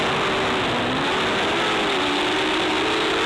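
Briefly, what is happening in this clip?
250-size FPV racing quadcopter's brushless motors and propellers whining loudly over a hiss of rushing air, heard from the camera on board.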